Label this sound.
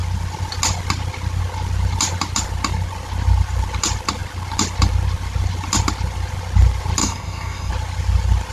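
clicking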